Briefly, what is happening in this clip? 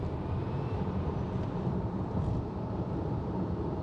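Cabin noise of a Nio EL6 electric SUV accelerating hard from a standstill: tyre and road rumble builds quickly, with a faint rising electric-motor whine.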